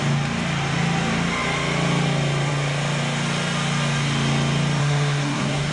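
A machine running steadily with a low, engine-like hum, its pitch wavering slightly now and then.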